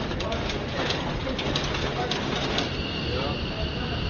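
Rapid, irregular metallic clicking of linked 20 mm rounds running through the chute of a Universal Ammunition Loading System into an M61 Vulcan rotary cannon, with voices faintly under it. Near the end the clicking stops and a steady high whine takes over.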